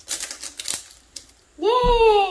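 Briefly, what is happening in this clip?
Small pieces of paper being crumpled by hand into tiny balls.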